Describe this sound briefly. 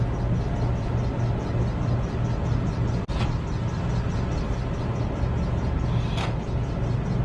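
Rooftop HVAC units running steadily: a constant low electrical hum under a wash of machine noise, with a few short clicks from work on a unit's panel and wiring.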